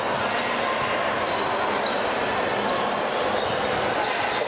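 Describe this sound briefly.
Echoing sports-hall ambience: volleyballs thudding on hands and floor from several courts, over a steady hubbub of indistinct voices.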